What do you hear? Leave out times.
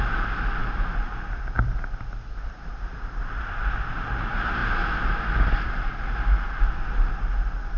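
Wind on a camera microphone from the airflow of a paraglider flight.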